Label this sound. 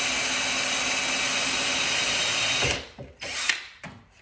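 power tool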